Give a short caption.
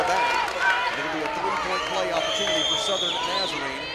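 Basketball gym ambience after a made layup and foul: overlapping voices of players and crowd, with sneakers squeaking on the hardwood court.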